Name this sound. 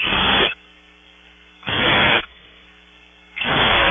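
barn owl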